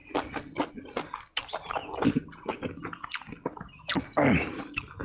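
Close-up eating sounds: a mouthful of rice and pork being chewed, with wet, irregular clicks and lip smacks. About four seconds in there is a short hum that falls in pitch.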